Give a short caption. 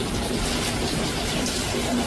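Rain falling steadily, with a constant noise of running, splashing water and a few sharper drop impacts standing out.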